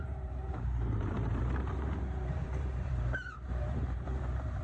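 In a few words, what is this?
diesel engine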